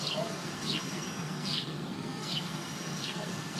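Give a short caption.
A small bird chirping over and over, about seven short high chirps at uneven intervals, over quiet outdoor background.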